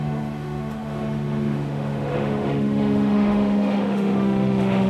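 Low, steady engine drone from an unseen motor, growing gradually louder.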